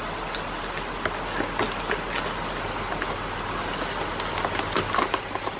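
A kitten licking and lapping a creamy cat treat from a squeeze tube: small wet clicks and ticks, a few at a time, with one sharper click near the end, over a steady low hum.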